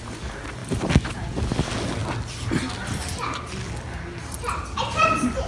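A small dog scuffling about on a fabric couch in rough play, with a sharp thump a little over half a second in and a short pitched sound about four and a half seconds in.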